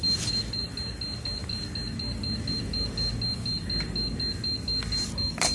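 DC bench power supply beeping a rapid string of short high beeps, about four a second, the sound that shows the connected phone battery is taking charge during boosting.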